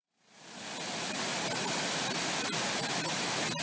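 Shallow surf foaming and rushing over a stony shore, close up: a steady hiss that fades in over the first second and cuts off abruptly just before the end.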